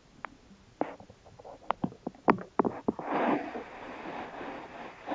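A run of sharp clicks and cracks from a red squirrel gnawing a peanut shell. From about halfway a steady breathy hiss takes over and becomes the loudest sound.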